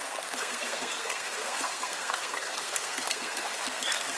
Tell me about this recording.
At a part of the Utsunoya pass that runs along a river there was a particular bend where I suddenly heard this chorus of frogs that I hadn’t heard until this point. After recording for only a minute I was interrupted by a local who asked what I was doing. Her name is Hinata and she invited me around to her house for tea, but I eventually ended up staying for the night. Returning to the bend in the river the next morning the frogs were still singing so I made a longer recording. What I found interesting is that I did not hear this kind of frog even once for the remainder of my journey along the Tōkaidō; what I’d like to believe (perhaps a little naively) is that someone who like me has walked the entirety of the Tōkaidō would be able to listen to this recording and know exactly where it was taken.